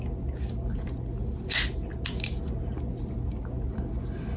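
The cap of a 20-ounce plastic bottle of carbonated soda is twisted open. Less than two seconds in there is a brief sharp hiss as the gas escapes, followed by a couple of faint clicks.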